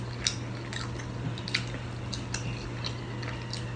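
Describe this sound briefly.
A person biting and chewing sauced hot chicken wings close to the microphone: irregular sharp clicks and crunches.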